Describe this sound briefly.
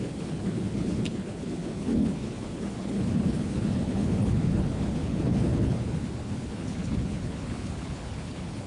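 Thunder rolling over steady rain.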